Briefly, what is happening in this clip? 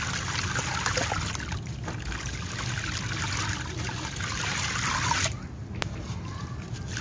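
A gritty sand-cement block crumbling between the hands, its sand pouring and pattering into a basin of water.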